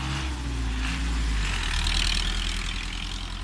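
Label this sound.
truck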